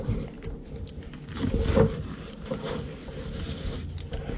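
Handling noise from a fabric tool roll holding steel punches and chisels: irregular rustling with soft clicks as hands smooth the roll and shift the tools in their pockets, a little louder about two seconds in.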